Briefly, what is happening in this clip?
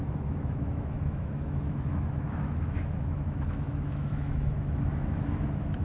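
Steady low drone of a ship's diesel engine, with a low rumble underneath.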